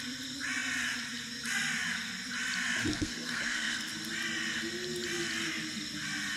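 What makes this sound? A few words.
crow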